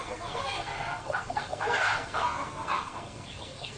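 Chickens clucking, a run of short calls, some falling in pitch, the busiest stretch a little past the middle.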